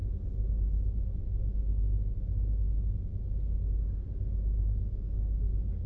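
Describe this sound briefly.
Passenger ferry's diesel engine running steadily under way, a loud, low, unbroken rumble with a faint steady hum above it.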